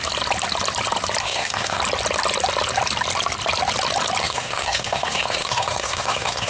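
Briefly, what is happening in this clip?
Shallow rocky stream running over stones: a steady, even splashing and gurgling of water.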